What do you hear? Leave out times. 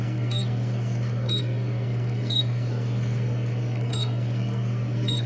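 Pampered Chef cooking blender's control panel beeping as its selection dial is turned through the programs.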